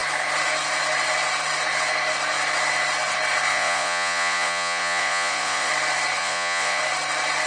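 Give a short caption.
Pillar drill running steadily, loud, with a constant whine and hum, while drilling holes through thin aluminium sheet.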